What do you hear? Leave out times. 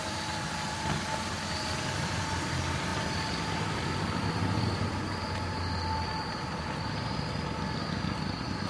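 Ford Crown Victoria Police Interceptor's 4.6-litre V8 idling steadily.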